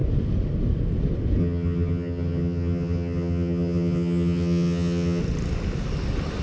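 Wind rumbling and buffeting on the microphone of a handlebar-mounted camera on a moving bicycle. A car passes about four to six seconds in, adding a hum and a rise in tyre hiss.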